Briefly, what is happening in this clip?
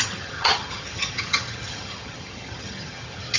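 Small pre-cut wooden kit parts being snapped out of their thin wooden sheet by hand.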